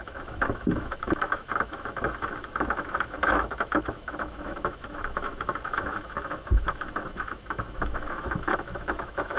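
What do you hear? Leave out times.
Muffled rushing of river water heard underwater, uneven in level, with many small clicks and knocks scattered through it.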